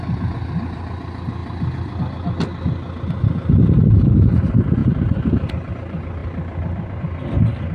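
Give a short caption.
Heavy diesel engines idling, from a Komatsu D85E-SS crawler dozer and a self-loader truck.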